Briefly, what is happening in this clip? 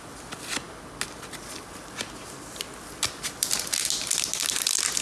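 Sparse light clicks of cards being handled.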